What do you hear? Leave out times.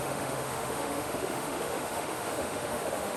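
Water flowing and splashing over and between rocks: a steady, unbroken rush.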